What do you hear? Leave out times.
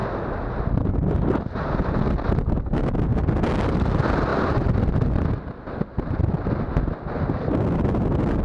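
Airflow buffeting the camera microphone during a tandem paraglider flight: loud, gusting wind rush that swells and fades.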